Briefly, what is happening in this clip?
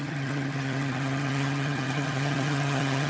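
Tiller-steered outboard motor running at a steady cruising speed, pushing a flat-bottom boat along, its drone holding one even pitch throughout.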